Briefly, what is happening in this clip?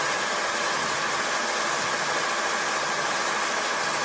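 Rice combine harvester running steadily at high engine speed with its grain unloading auger swung out, a constant machine drone with a steady whine and no change in pitch.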